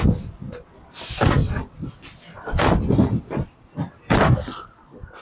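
Five heavy thumps, about one every second and a half, as bales wrapped in woven sacking are shoved and struck into place while a shipping container is packed to the roof.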